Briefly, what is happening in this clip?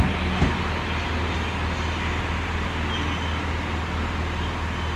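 Class 444 Desiro electric multiple unit pulling away from the platform, its running noise and motor hum slowly fading as it draws off.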